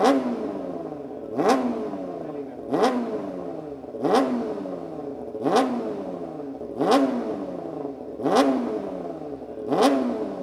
Silverstone Circuit, Towcester, UK - day of champions 2013 ... pit lane walkabout ...
day of champions 2013 ... silverstone ... pit lane walkabout ... rode lavaliers clipped to hat to ls 11 ...